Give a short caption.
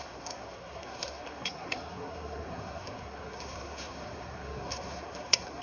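Scattered sharp metal clicks and clinks of a hand tool breaking loose the bolts that hold a brake rotor to an electric scooter wheel, at irregular spacing over a steady hum.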